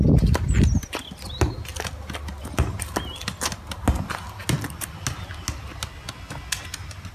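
Trainers tapping and scuffing on brick paving, mixed with the knocks of a football being kicked: an irregular string of sharp taps. A low wind rumble on the microphone, the loudest part, comes from about half a second to half a second in.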